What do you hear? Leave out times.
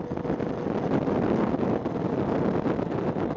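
Wind rushing over the microphone of a motorcycle cruising at highway speed, with a steady engine tone underneath.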